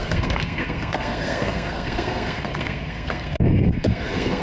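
Skateboard wheels rolling and carving across a concrete bowl, with a few sharp clacks of the board. About three and a half seconds in, a much louder low rumble sets in.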